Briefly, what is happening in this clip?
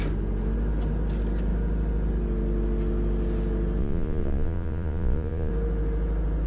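Skid steer engine running steadily under working load, heard from inside the cab, with a steady whine that dips and rises in pitch now and then as the bucket works.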